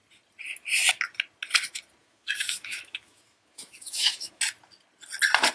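A small cardboard jewelry box and a necklace chain being handled: a run of short scraping and rustling sounds, about five of them, the last and longest near the end.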